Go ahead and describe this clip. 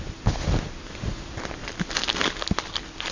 Sound effects > Other
Shirt and bandage
Shirt being lifted. bandage being touched. Shirt being pulled back down.
clothing, bandage, shirt